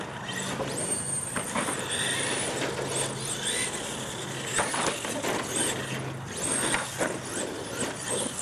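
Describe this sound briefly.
Radio-controlled monster truck's motor whining in high, rising glides as the throttle is worked, with a few sharp knocks as it hits ramps and lands.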